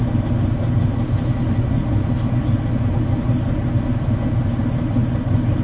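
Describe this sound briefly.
Cat medium wheel loader's diesel engine idling steadily, heard from inside the cab.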